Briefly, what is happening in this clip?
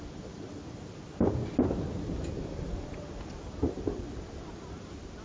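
Large aerial fireworks shells (shakudama, 12-inch) going off in quick succession: sharp booms with a rolling echo.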